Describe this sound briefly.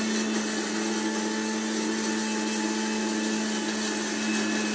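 Electric mixer grinder (mixie) grinding dry-roasted red chillies and spices into powder.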